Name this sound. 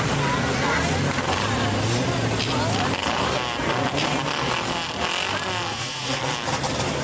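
race car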